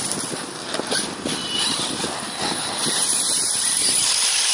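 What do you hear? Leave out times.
Electric 1/8-scale RC buggies (Serpent 811 BE Cobra) running across grass, motors and tyres giving a steady noisy sound.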